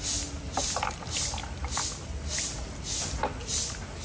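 Wooden chopsticks stirring strips of pomelo peel in a metal basin of ice water. Scattered sharp clicks come from the chopsticks and ice cubes knocking the metal, over regular swishes of water.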